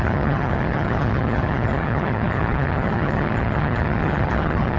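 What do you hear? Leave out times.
A steady, even rushing noise that runs without a break, with no distinct knocks, calls or other events standing out.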